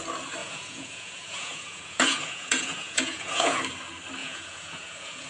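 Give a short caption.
Chicken pieces sizzling as they fry in masala in an aluminium pressure-cooker pot.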